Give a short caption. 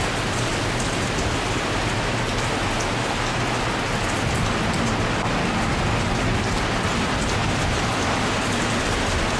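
Steady rain falling on a wet gravel driveway ahead of Hurricane Irene, growing slightly heavier. A few brief knocks stand out.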